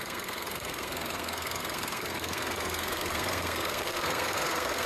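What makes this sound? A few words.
car engine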